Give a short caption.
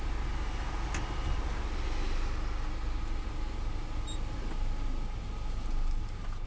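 Steady low engine and road rumble of a Scania S500 truck under way, heard from inside the cab.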